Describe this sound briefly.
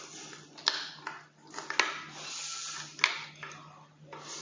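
Hands working the wiring inside an electric scooter's battery deck: rustling and handling of wires and an aluminium-cased module, with three sharp clicks of connectors and parts knocking together, over a low steady hum.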